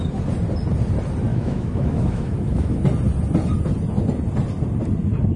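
A passenger train running at speed, heard from an open door or window: a loud steady rumble of wheels on the rails with scattered clattering knocks, the rush echoing off a container freight train passing close alongside. Near the end the rushing thins out as the last freight wagon clears.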